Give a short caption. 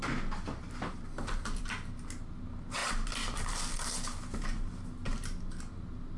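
Upper Deck SP Game Used hockey card packaging being torn open and handled by hand: irregular crinkling and tearing of the box and wrapper, with scattered sharp rustles of cardboard and cards.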